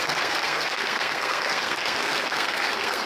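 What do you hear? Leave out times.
An audience applauding, many people clapping steadily without a break.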